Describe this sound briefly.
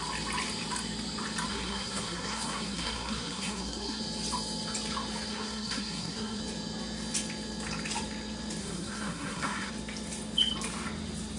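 Pineapple-cucumber juice dripping and trickling into a plastic jug as a cloth bag of pulp is squeezed by hand, with faint handling ticks and a steady low hum underneath.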